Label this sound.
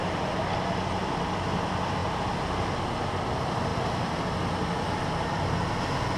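motor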